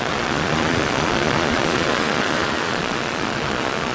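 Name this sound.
ocean waves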